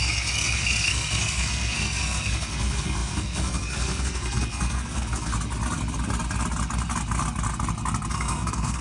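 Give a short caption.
Engine with heads, cam, intake and a ProCharger D1X supercharger on an 8-rib belt, idling steadily.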